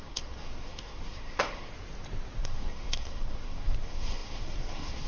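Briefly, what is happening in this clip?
A person chewing a mouthful of pepperoni pizza close to a microphone, with irregular mouth clicks and smacks throughout.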